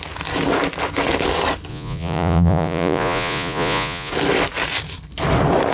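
Reformed gym chalk bars being squeezed and crumbled by gloved hands in a bed of loose chalk powder: irregular crunching and crackling as the blocks break and the powder packs, with a dull thump about two and a half seconds in.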